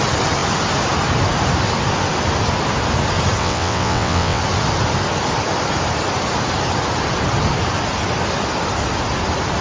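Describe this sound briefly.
Steady rushing noise of a winter snowstorm's wind.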